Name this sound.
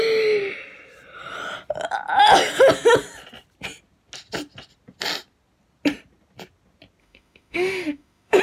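laughter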